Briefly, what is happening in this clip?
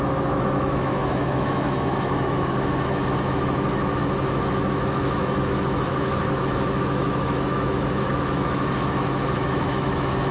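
Motor vehicle driving, heard from inside: a steady engine hum over road noise.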